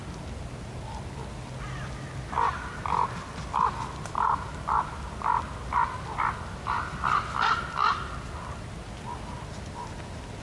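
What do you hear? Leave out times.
Crows cawing: a single caw.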